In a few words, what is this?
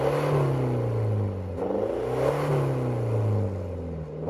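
diesel engine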